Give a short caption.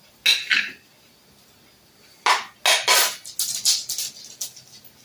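Dishes and metal utensils clinking and clattering in scattered short knocks with quiet gaps between.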